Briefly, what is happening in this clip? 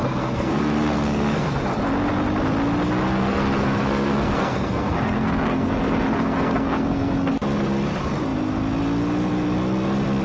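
Motorcycle engine under way, its pitch climbing and dropping back several times as it pulls up through the gears, with wind noise rushing over the microphone.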